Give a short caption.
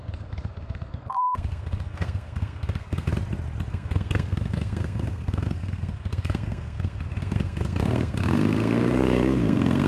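Harley-Davidson Sportster Iron 883's air-cooled 883 cc V-twin running loud through an open Jekill & Hyde flap exhaust.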